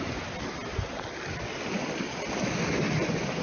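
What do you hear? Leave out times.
Sea waves washing against a breakwater.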